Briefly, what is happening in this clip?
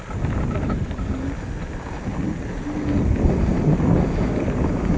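Wind buffeting the microphone of a camera mounted on a moving bicycle, a low, uneven rumble, mixed with the tyres rolling over a dirt track.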